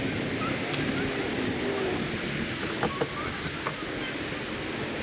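Wind buffeting the microphone over water lapping at a paddled kayak's hull, with a few light knocks.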